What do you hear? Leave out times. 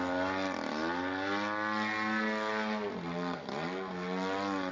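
DA-60 single-cylinder two-stroke gas engine of an 87-inch Extra 300 RC aerobatic plane, turning a 24x9 carbon propeller.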